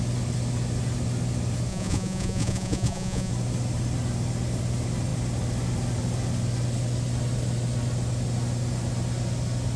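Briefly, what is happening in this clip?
Light airplane's piston engine and propeller droning steadily, heard inside the cabin.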